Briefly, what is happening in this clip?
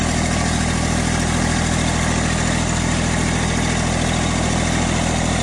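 Massey Ferguson GC1723E compact tractor's three-cylinder diesel engine running steadily at idle.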